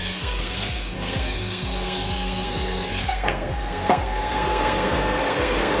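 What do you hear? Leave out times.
Homemade table saw running and cutting through a pine furniture panel: a steady motor whine under the rushing noise of the blade in the wood.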